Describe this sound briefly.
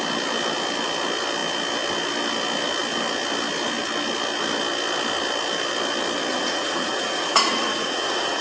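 Split-type air conditioner outdoor unit running: the compressor and condenser fan give a steady mechanical hum with a steady high whine.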